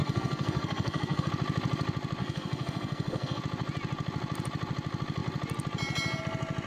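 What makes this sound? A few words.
engine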